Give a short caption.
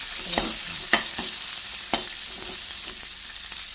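Sliced onions, green chillies, curry leaves and dried red chillies sizzling in hot oil in a granite-coated kadai, stirred with a metal spatula that scrapes and taps against the pan several times.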